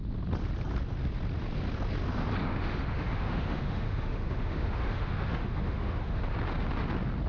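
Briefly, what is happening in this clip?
Wind blasting across an action camera's microphone held out on a selfie stick from a moving Bajaj Pulsar motorcycle at highway speed, a loud steady rush with the bike's engine underneath.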